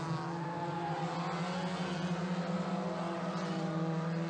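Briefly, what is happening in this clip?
Banger racing cars' engines running hard as a pack of cars takes a bend and pulls away down the straight.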